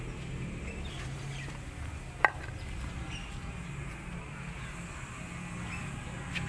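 Outdoor ambience: faint, scattered bird chirps over a low steady hum, with one sharp click about two seconds in and a softer one near the end.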